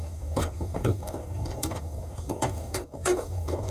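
A handful of short, sharp metallic clicks and scrapes, spaced irregularly, as a small screwdriver works at a gas stove's control valve to turn out its inner plug. A steady low hum runs underneath.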